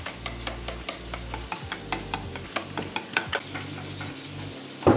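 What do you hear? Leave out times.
Wire whisk beating eggs in a plastic bowl.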